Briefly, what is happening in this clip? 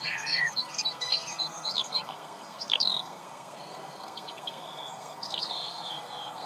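Several small birds chirping and singing in many short, overlapping calls and trills over a steady background hiss.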